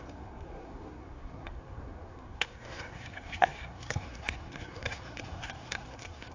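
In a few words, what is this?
knife chopping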